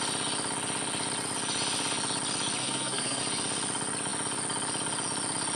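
Insect chorus: a steady high-pitched trill over a denser, rapidly pulsing buzz.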